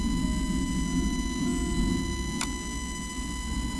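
Steady low background rumble with a faint constant high whine, broken once by a single sharp click about two and a half seconds in.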